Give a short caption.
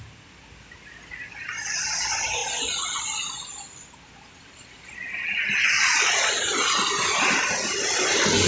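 Road traffic.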